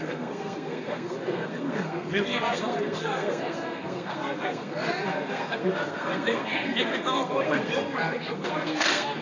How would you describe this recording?
Katwijk-Aan-Zee, Taatedam. Lively discussions on the terrace during a very sunny afternoon.